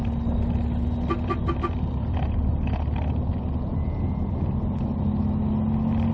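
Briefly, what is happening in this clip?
Volkswagen Fusca (Beetle) air-cooled flat-four engine on the move.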